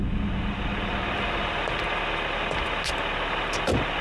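A car sits idling with a steady low noise. There are a few light clicks, then a car door shuts with a loud thump near the end.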